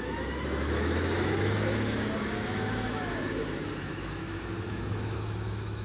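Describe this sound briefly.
McNeilus automated side-loader garbage truck with a natural-gas engine pulling away and driving past.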